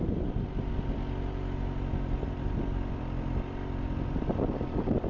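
Motorcycle engine running steadily at low speed, becoming rougher and noisier after about four and a half seconds.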